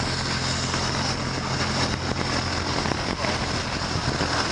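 Piston engine and propeller of a single-engine light aircraft droning steadily, heard from inside the cockpit.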